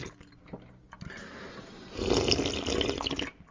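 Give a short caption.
A person drinking from a water fountain.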